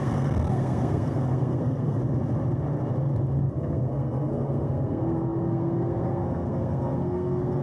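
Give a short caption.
Supercharged 6.2-litre LT4 V8 of a 2021 Camaro ZL1 1LE driven hard on a race track, its pitch climbing under acceleration and dropping several times as the driver lifts, brakes and shifts for corners.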